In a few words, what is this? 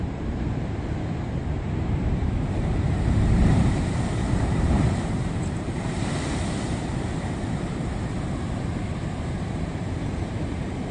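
ocean surf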